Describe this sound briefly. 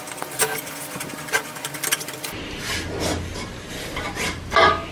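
Rusty metal parts of an old copper and brass crop sprayer being handled and taken apart: scraping and rubbing of the spray lance and its fittings, broken by a few sharp knocks.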